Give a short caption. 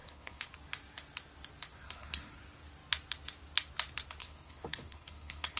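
Typing on a smartphone touchscreen: faint, irregular light taps and clicks as a text message is written, over a low steady hum.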